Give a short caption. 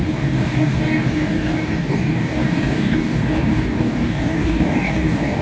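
Freight cars of a mixed manifest train rolling past close by: a steady rumble and clatter of steel wheels on the rails.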